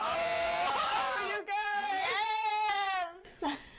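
Women's voices making long, drawn-out appreciative "ooh"/"mmm" sounds of delight at the smell of a chocolatey imperial stout: one held tone, a short break about one and a half seconds in, then a second, longer one that gently rises and falls.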